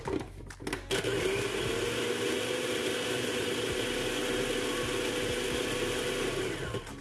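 Electric food processor running, chopping and mixing a cauliflower patty mixture of boiled cauliflower, egg, flour, onion and garlic. A few clicks as the lid and pusher are fitted, then the motor comes up to speed, runs steadily for about six seconds and winds down near the end.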